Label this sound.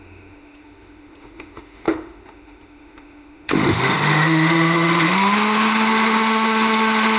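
mixer grinder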